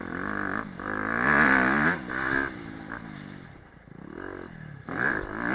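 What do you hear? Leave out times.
Dirt bike engine revving up and dropping back again and again as the throttle is opened and closed, its pitch sweeping up and down.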